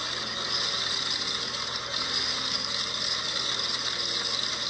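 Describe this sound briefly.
Plastic gear mechanism of a Cars Monster Truck Mater wrestling-ring toy playset whirring as its spinning ring disc turns, with diecast toy cars rattling and scraping across the ring. The steady, continuous ratcheting rattle does not let up.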